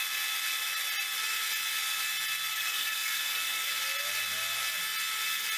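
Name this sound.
belt sander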